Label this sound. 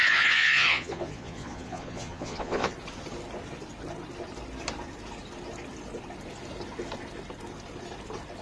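pond water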